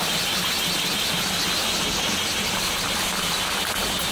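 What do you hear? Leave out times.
Steady outdoor ambience: an even hiss with a low hum underneath and a couple of faint clicks.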